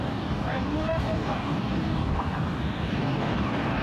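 Steady low rumble of wind buffeting the microphone on an open clifftop, with faint distant voices in the first half.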